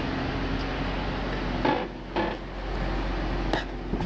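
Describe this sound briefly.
Dodge Charger's 3.5-litre high-output V6 idling steadily.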